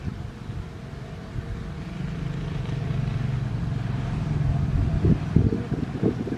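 Diesel locomotive engine droning steadily as the train approaches, growing louder. Wind buffets the microphone with gusty low thumps near the end.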